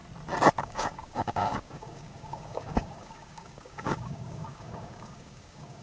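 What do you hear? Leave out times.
Muffled water noise picked up by an underwater camera at the sea surface as a freediver duck-dives.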